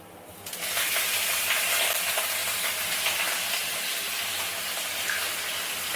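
Raw chicken pieces dropped into hot sesame oil with sliced ginger in a frying pan: a little under a second in, a loud sizzle starts suddenly and keeps going steadily as the chicken begins to fry.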